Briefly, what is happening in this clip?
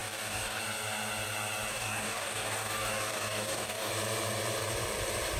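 Multirotor drone's propellers whirring with a steady multi-pitched hum, growing louder as it climbs toward and over the microphone.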